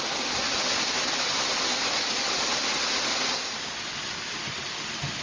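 Steady rush of a waterfall's falling water, a hissing roar with no breaks. Just past halfway it drops to a softer, duller rush.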